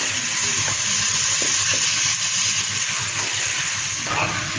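Chopped tomatoes and onions sizzling steadily in hot oil in a pan, stirred with a wooden spoon: the tomatoes have just gone into the fried onions for the masala base.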